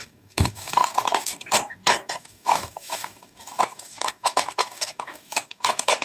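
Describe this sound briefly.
Plastic parts of a take-apart toy triceratops clicking and knocking as they are handled and fitted together.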